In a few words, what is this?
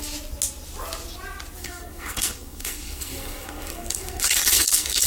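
foil wrapper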